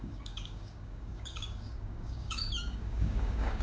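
Marker squeaking on a whiteboard as the answer 559 is written: three short, faint squeaks about a second apart, one for each digit.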